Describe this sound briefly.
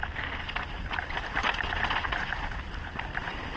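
Wind buffeting the microphone and mountain-bike tyres rolling over a loose dirt trail on a downhill run. Frequent clatters from the bike rattling over bumps and stones run through it.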